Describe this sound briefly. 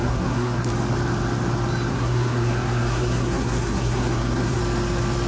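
Amana air-conditioner condenser unit running.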